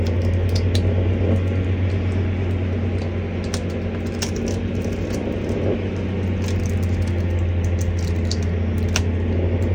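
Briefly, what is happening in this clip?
Scattered small clicks and taps of hands handling card-making materials on a tabletop, over a steady low hum.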